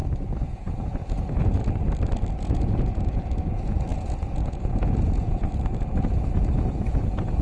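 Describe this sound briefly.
Wind buffeting the microphone of a camera riding on a road bike during a fast downhill descent.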